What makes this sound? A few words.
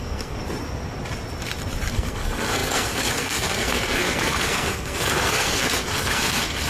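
plastic sheet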